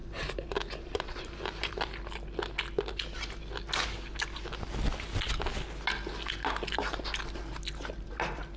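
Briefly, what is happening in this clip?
Close-miked eating: wet chewing and lip smacking of a mouthful of rice mixed with braised pork-knuckle sauce, with many short sharp clicks.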